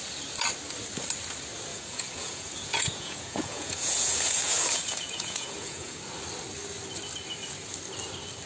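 A metal digging tool strikes into stony soil a few times with sharp knocks while a white yam is dug out, followed by soil crumbling and rustling as the tuber is worked loose and pulled up. The sound cuts out abruptly near the end.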